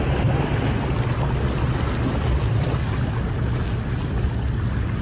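Steady wash of sea waves on shoreline rocks, with wind rumbling on the microphone.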